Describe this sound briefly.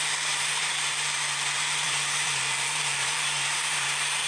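Angle grinder running continuously and grinding the rust and pitting off a steel hatchet head: a steady motor hum under a constant hiss of abrasive on metal.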